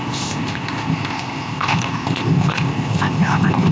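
A dog chewing a meaty bone: irregular sharp cracks and clicks of teeth on bone, over a steady low hum.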